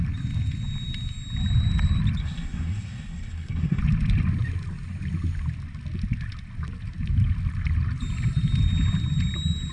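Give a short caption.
Muffled underwater noise heard through a camera's waterproof housing.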